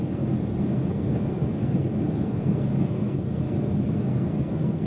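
Airliner cabin noise heard from a passenger seat: a steady, loud, low rumble.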